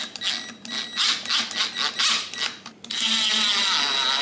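Cordless impact driver driving a screw into wood: short stop-start bursts, then a steady run of about two seconds starting around three seconds in.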